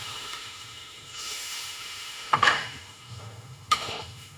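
Water poured into a hot wok of fried fish and spice paste, sizzling and fading away over the first two seconds. A metal spatula then scrapes and knocks against the steel wok as it stirs, loudest about two and a half seconds in and again near four seconds.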